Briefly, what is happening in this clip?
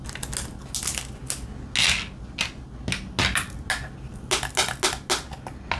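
Diamond-painting resin drills rattling and clicking as they are tipped from a plastic bag across a ridged plastic tray and into small round containers, with the bag crinkling. The sound comes as an irregular run of sharp clicks and short rattles.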